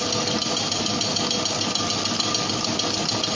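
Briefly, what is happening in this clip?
Bakery planetary mixing machine running at speed with a steady, unchanging hum from its motor and gear drive, the wire whisk beating sponge cake batter in a stainless steel bowl.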